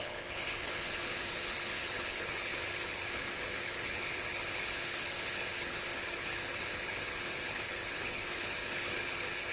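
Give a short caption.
Hot-air nozzle of a Blackjack BK6000 rework station blowing a steady hiss of hot air onto iPhone logic-board pads, reflowing fresh leaded solder into small bumps.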